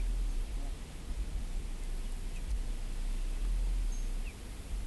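Low, uneven rumble of wind on the microphone, with a few faint, short, falling peeps from young chicks.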